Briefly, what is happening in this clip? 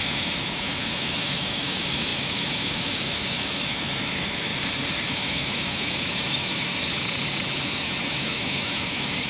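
High-speed air-turbine dental handpiece with a pear-shaped bur, running and cutting the occlusal surface of a model molar for a cavity preparation.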